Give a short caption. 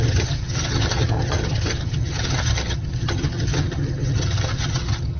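A paint-covered board spinning on a turntable, excess acrylic pouring paint flinging off its edge and spattering onto a plastic drop sheet: a crackly pattering that fades gradually as the spin slows.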